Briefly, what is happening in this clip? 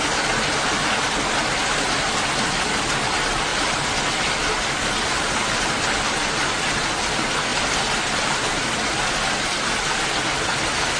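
Steady rain falling, an even hiss with no breaks or changes.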